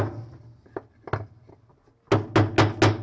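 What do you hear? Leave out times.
A hammer striking a block of wood to drive a new shaft seal into a Fisher & Paykel direct-drive washing machine's bearing housing.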